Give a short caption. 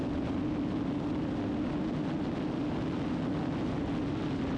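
Kawasaki Z1000 R's inline-four engine running hard in sixth gear at around 200 km/h, under heavy wind rush. The engine note holds steady.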